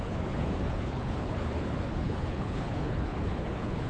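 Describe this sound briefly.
Water of Niagara Falls crashing down close by: a loud, steady rush with no breaks.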